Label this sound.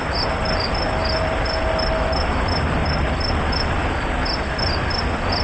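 cricket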